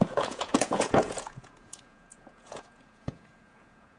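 Plastic shrink-wrap crinkling and cardboard clicking as a sealed Upper Deck hockey card blaster box is opened by hand, busiest in the first second and a half with one sharper click. It then goes mostly quiet, with a few faint ticks and a single knock about three seconds in.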